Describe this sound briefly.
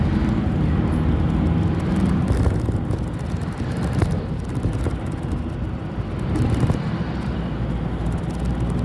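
City bus running, heard from inside the cabin.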